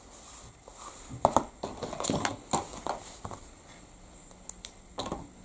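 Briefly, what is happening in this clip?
Hands handling card and a clear acrylic stamp block on a craft desk.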